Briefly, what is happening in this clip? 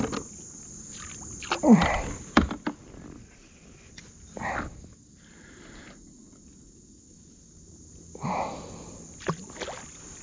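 Scattered knocks and clatter from a landing net and rod being handled against a kayak.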